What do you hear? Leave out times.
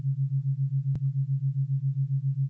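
Binaural-beat tone.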